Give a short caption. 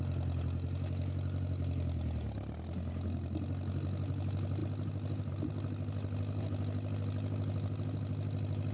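Old Case tractor's engine running steadily under way.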